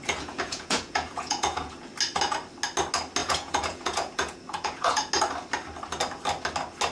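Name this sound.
spoon stirring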